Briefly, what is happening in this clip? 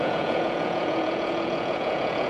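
Simulated truck engine sounds from 1/14-scale radio-controlled trucks, idling and running steadily.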